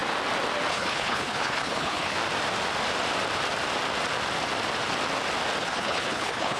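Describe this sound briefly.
Heavy rain pouring down steadily, a dense loud hiss.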